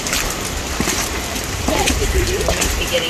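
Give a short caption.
Water dripping off a wet sandstone overhang and footsteps on a slippery wet flagstone path: scattered sharp taps at uneven intervals.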